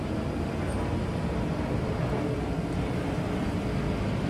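Coal forge fire under a steady blast from its blower, a continuous low rushing rumble, as a blade heats in the coals before quenching.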